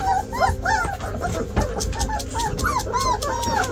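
A litter of young puppies, three to four weeks old, whimpering and squeaking: many short high squeals that rise and fall, overlapping, several a second.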